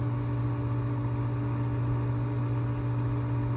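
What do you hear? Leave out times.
Above-ground pool sand-filter pump motor running with a steady electric hum.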